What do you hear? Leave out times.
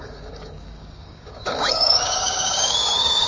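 Team Associated DR10 electric RC drag car's motor and drivetrain whining in rising and falling pitch glides as it accelerates and slows on passes.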